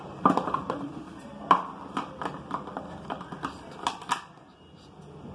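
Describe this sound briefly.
Small cardboard boxes being handled on a hard floor: a quick run of taps, knocks and scraping rustles as a lid and insert are pulled out and pushed back.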